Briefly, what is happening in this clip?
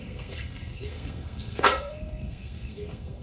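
Stainless steel bowl clanking while vegetables are rinsed with a garden hose.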